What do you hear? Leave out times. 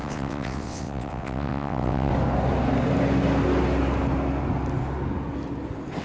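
A car towing a small trailer along the road.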